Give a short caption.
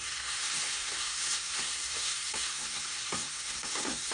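Ketchup rice with sausage sizzling in a frying pan while a wooden spatula stirs and scrapes it, with scattered sharp knocks of the spatula against the pan.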